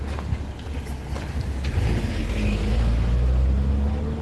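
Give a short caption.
A car passing close by.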